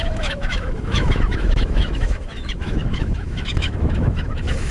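A flock of gulls calling overhead: many short squawks overlapping, with a low rumble beneath. A sharp click right at the start and another about three seconds in.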